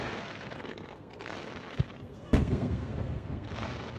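Aerial firework shells bursting: a sharp pop about two seconds in, then a loud boom with a rumbling tail, against a steady hiss.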